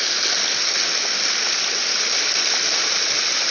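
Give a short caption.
Waterfall spray pouring and splashing down a mossy rock face into a shallow stream: a steady, hissing rush of falling water.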